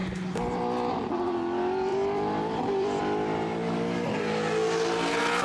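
A high-performance car engine accelerating hard, its note climbing through several upshifts about a second and a half apart, then dropping in pitch as the car passes at the end. A second engine holds a steady lower note underneath.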